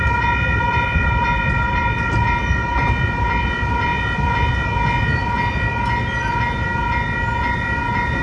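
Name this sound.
crossing bell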